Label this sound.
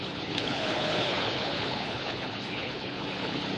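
sea waves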